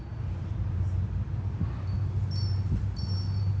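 Outdoor background with a steady low hum, and a few faint, short high ringing tones starting about two and a half seconds in.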